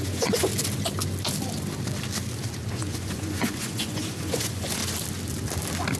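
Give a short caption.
Lakeland terrier puppies scampering on loose sand and gravel: faint, scattered patter and scuffs of small paws.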